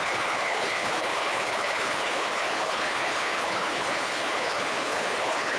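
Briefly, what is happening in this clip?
HO-scale model trains running on the layout's track: a steady rolling hiss of small metal wheels on rail, with a faint high motor whine.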